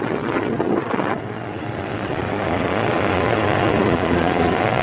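Polaris RZR side-by-side driving on a paved road: a steady engine drone under wind and road noise. The wind gusts on the microphone during the first second and a half, then the sound settles into a steadier, slightly louder drone.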